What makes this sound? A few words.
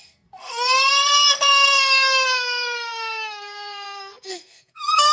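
child crying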